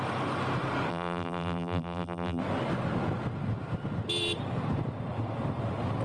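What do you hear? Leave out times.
Loud steady road noise while riding a motorcycle in city traffic: wind rushing over the microphone with the bike's engine and traffic underneath.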